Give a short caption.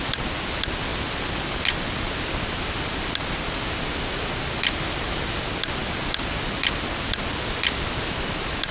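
Computer mouse button clicking, about a dozen sharp clicks at irregular intervals.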